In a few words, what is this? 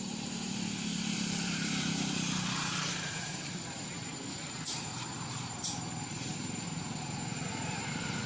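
vehicle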